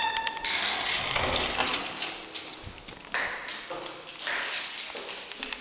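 Handling noise: sequined clothing rubbing and rustling against a handheld camera, with irregular knocks and scrapes throughout. A brief high, steady tone sounds at the very start, lasting under a second.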